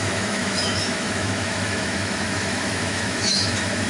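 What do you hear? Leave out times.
A pot of soup boiling hard on an electric stove under a steady hum, with a dozen or so light, sharp clicks of a metal ladle and fork against the pot as it is stirred.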